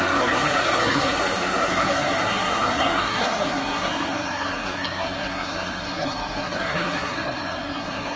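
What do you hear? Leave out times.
Massey Ferguson 385 tractor's four-cylinder diesel engine running steadily as it pulls a laser land-leveller blade through loose soil.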